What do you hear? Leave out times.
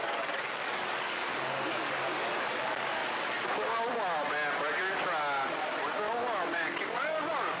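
CB radio receiver audio: several voices on the channel talking over one another through static, too garbled to make out. Steady whistle tones come and go.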